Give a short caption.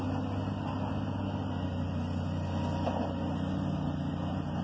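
Diesel engines of heavy quarry machinery (excavators, a bulldozer and a mobile rock crusher) running steadily, with a few short knocks.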